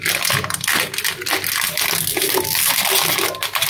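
Dense crinkling and crackling noise made of many quick crackles, continuing without a break.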